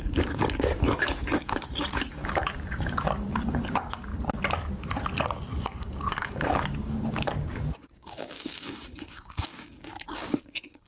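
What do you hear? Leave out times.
Close-miked eating sounds: wet chewing and smacking of spicy, cheesy shellfish meat, with many sharp mouth clicks packed close together.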